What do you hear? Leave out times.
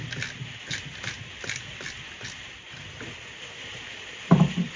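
A small screw being turned by hand with a screwdriver into the plastic casing of a boiler wiring plug: light irregular clicks and scrapes.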